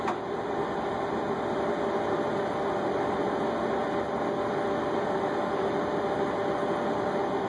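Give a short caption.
Metal-turning lathe running steadily, its motor and gearing whirring with a steady hum, while a steel bar spins between centres. There are a few brief ticks.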